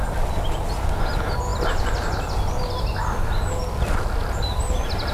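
Small birds singing and calling around a frosty woodland edge, with short high chirps and several quick trills, over a low wind rumble; footsteps on frozen grass come faintly now and then.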